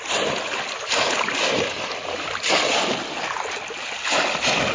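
Shallow muddy water splashing and sloshing as bamboo polo fish traps are plunged down into it and people wade and grope through it, in an irregular run of splashes about two a second.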